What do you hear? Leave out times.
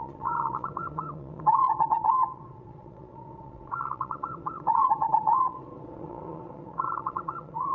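Crossbred zebra dove (perkutut) cooing.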